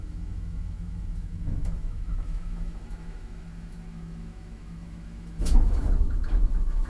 lippstadt, lippischer hof, elevator
the fascinating ans a little spooky sound of a hotel elevator driving up
soundmap nrw - social ambiences and topographic field recordings
29 September 2009, 18:56